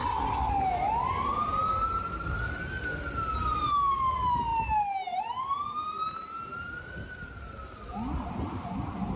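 Emergency vehicle siren on a slow wail, its pitch sliding down and back up twice before it stops about eight seconds in, over steady traffic noise.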